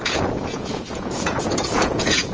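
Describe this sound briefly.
A rake scraping leaves across brick paving in quick, repeated strokes.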